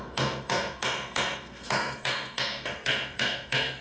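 Hammer striking a wooden peg, driving it down through stacked layers of corrugated cardboard: steady, even blows about three a second, each a sharp knock with a short ring.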